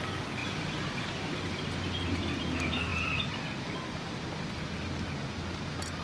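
Steady, rain-like hiss of background noise with faint high chirps in the middle and a few small sharp clicks near the end.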